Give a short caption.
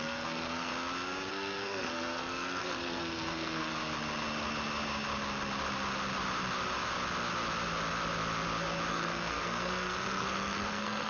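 Triumph Daytona 675's inline three-cylinder engine heard onboard at racing speed over steady wind rush. The revs climb and fall with the corners.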